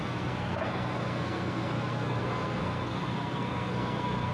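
A steady low engine rumble with a faint constant whine above it, and a short click about a second in.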